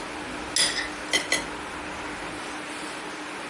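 A metal spoon clinking against a glass bowl of chopped salad vegetables, about four sharp clinks, the loudest about half a second in.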